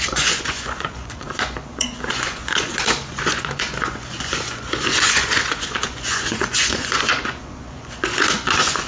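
Paper instruction booklet rustling and crinkling as it is handled, its pages flipped and unfolded by hand, in short irregular rustles with a brief lull about three-quarters of the way through.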